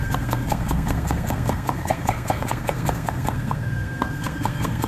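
Small hand-held bicycle pump being worked quickly to put a little air into a new inner tube: a fast, even run of faint clicks, about six a second.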